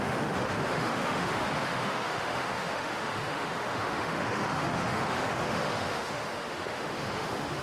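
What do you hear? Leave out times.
Wind and water noise on a riverbank.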